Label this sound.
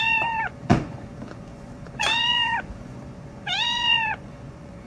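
kitten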